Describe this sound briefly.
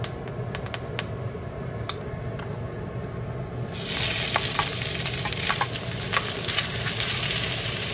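Sliced pork belly frying in oil in a seasoned iron wok.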